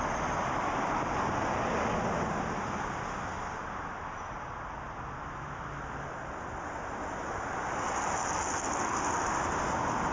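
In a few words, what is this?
road traffic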